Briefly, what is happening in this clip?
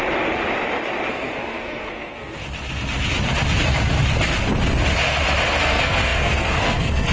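Moving passenger train heard from an open coach window.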